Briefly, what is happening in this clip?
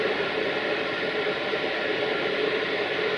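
Romanian 060-EA electric locomotive standing at the platform with its equipment running: a steady hiss carrying a few steady humming tones.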